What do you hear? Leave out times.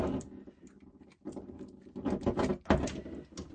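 Irregular knocks, clicks and rubbing as a grey gurnard is handled in a cloth and unhooked with pliers over a boat's fibreglass deck.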